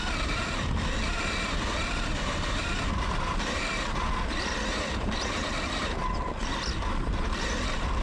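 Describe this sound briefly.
Radio-controlled car driving, heard from a camera mounted on it: a steady motor whine over a loud rush of tyre and wind noise.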